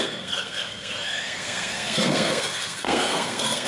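A radio-controlled monster truck driving across a concrete floor, its motor giving a rising whine as it speeds up, with a louder burst of sound about three seconds in.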